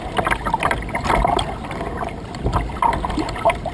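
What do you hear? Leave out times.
A kayak being paddled: water splashing and lapping against the hull, with irregular short splashes. Several hard knocks stand out.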